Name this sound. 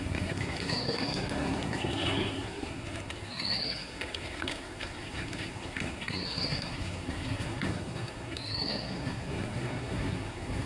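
animal call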